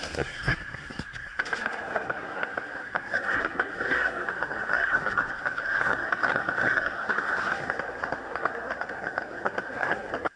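Skateboard wheels rolling along a concrete sidewalk: a steady rolling noise with frequent small knocks, after a few clatters in the first couple of seconds. It cuts off sharply near the end.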